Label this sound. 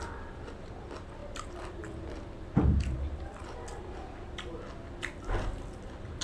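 chewing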